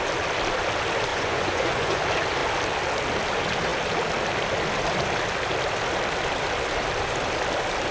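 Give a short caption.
Yampa River water flowing in a steady rush.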